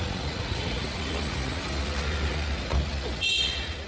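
A car door slamming shut about three seconds in, the loudest sound, over a steady low rumble of street traffic. Just after it comes a brief high-pitched toot.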